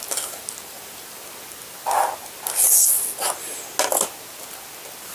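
Felt-tip marker stroking across paper, with faint scratching and hissing, then a plastic set square being moved and set down with two quick clicks about four seconds in.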